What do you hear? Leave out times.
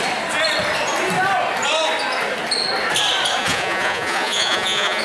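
Basketball dribbling and bouncing on a hardwood gym floor amid the steady chatter of spectators in a large gymnasium, with short high squeaks scattered through.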